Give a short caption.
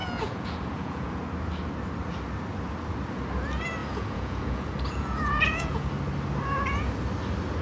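Half-Siamese, half-Himalayan kitten meowing: four short, high-pitched meows.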